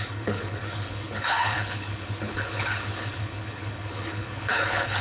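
Spinach and chicken sizzling as they are sautéed in a stainless-steel kadai, stirred with a metal spatula that scrapes and clanks against the pan a few times, loudest near the end. A steady low hum runs underneath.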